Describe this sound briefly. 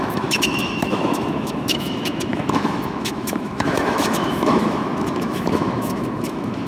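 Tennis rally on an indoor hard court.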